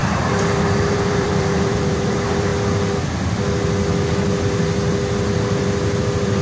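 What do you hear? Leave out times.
DART light-rail train running, heard from inside the passenger car: a steady rumble of the wheels on the track.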